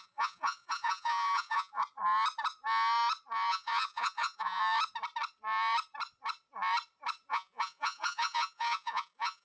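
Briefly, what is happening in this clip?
Short-reed goose call blown by mouth to imitate white-fronted goose cackling.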